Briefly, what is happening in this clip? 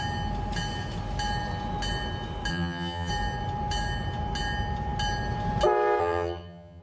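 EMD MP15 switcher locomotives' 12-cylinder 645 diesel engines rumbling as they roll slowly past.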